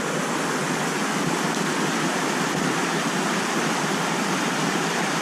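Steady rush of a flowing forest creek, with a few faint ticks.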